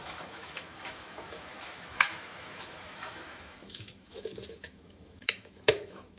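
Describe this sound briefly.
Hand-held can opener working around the metal end of a cardboard chip canister: a long run of rapid clicks and metal scrapes.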